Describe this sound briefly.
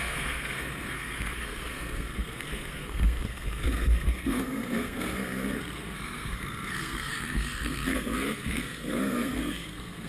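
KTM 200 XC-W single-cylinder two-stroke dirt bike engine revving up and down under load.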